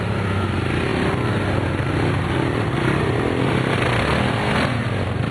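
Quad ATV engines running and revving, the pitch wavering up and down as the riders work the throttle.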